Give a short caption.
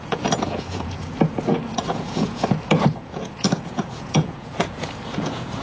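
A wrench tightening a seat-bracket bolt to the car floor.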